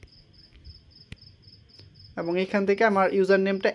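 A high, evenly pulsing chirp, about five pulses a second, typical of a cricket. There is a single click just after the middle, and a man's voice starts talking about two and a half seconds in.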